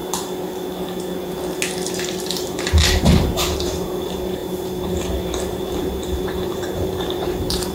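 Close-miked chewing of a lettuce wrap filled with shaved beef, peppers and mozzarella: soft wet mouth clicks and smacks, with a louder crunch or smack about three seconds in. A faint steady hum runs underneath.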